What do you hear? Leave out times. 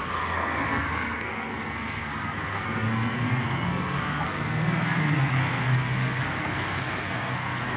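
Steady road traffic noise from cars passing on a city road.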